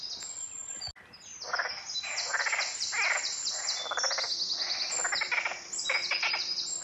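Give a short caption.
An animal chorus of rapid pulsed calls: a high, fast trill throughout.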